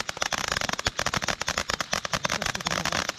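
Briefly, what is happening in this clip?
Ground fountain firework spraying sparks, giving off a dense, rapid crackle of many small pops.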